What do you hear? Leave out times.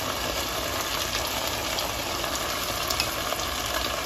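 Soaked basmati rice and mutton frying in a pot, sizzling steadily.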